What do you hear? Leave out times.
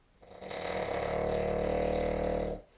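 A man snoring loudly in his sleep.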